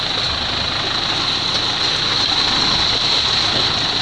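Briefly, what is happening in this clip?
John Deere tractor engine running steadily while the tractor drives along, with scattered knocks and rattles as it jolts over the rough track. A steady high-pitched tone sits over it.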